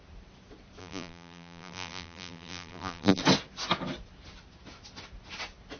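Hands working wire and a foam feather at a PVC pipe frame: a run of short scrapes and rubs, with a cluster of louder scrapes a little past the middle.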